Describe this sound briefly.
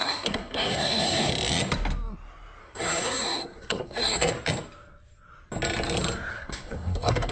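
Rasping metal-on-metal scrapes in three long strokes as a garage door torsion spring is worked by hand along its steel shaft.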